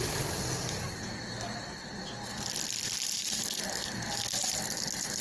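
Rice vadas frying in hot oil with a faint steady sizzle, then, about two and a half seconds in, the crisp fried crust crackling and crunching in irregular bursts as a vada is broken apart by hand.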